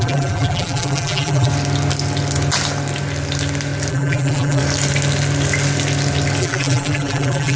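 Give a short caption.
Pearl spot (karimeen) fish shallow-frying in oil in a pan, sizzling steadily, with a few sharp clicks of the spatula against the pan.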